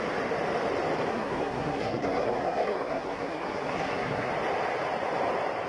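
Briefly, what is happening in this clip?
Passenger coaches of an express train passing at speed close by, a steady rush of wheel and air noise that keeps on without a break.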